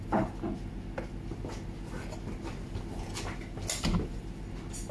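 Plastic wire egg slicer knocked and tapped against a plastic bowl to shake out slices of boiled egg: a few sharp clicks with softer taps between, the loudest knock about four seconds in.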